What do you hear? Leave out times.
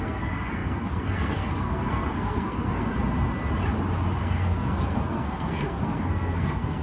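Element Enduro24 1/24-scale RC crawler climbing over rocks: its small electric motor and gears whir on and off, with scattered light clicks and knocks of tyres and chassis on stone, over a steady low rumble.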